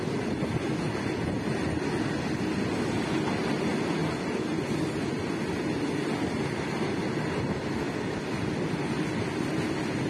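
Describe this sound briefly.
Goods train's freight wagons rolling past at speed, a steady, unbroken rumble of wheels on the track, with wind buffeting the microphone.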